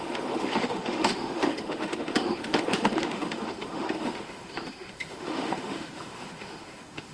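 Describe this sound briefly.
A red walk-behind lawnmower, engine not running, pushed by hand over a path and rough ground. Its wheels and deck rattle and clatter.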